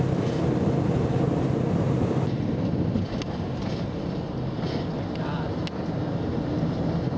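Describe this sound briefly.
Steady cabin noise of a car driving at highway speed: a low engine hum with tyre and road rumble.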